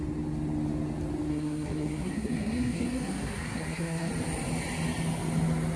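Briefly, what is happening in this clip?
CrossCountry Class 170 Turbostar diesel multiple unit running past under power.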